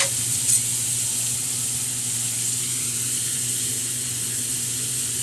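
Diced bacon sizzling in a cast-iron Dutch oven over a steady low hum, with a metal spoon clinking against the pot twice in the first second.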